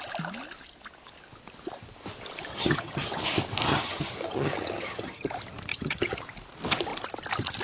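A hooked chub splashing and thrashing at the surface as it is played in on a spinning rod and scooped into a landing net, with water sloshing and short knocks at the boat's side.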